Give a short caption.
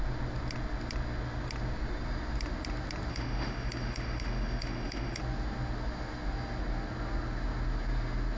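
Computer mouse clicks over a steady low hum and hiss.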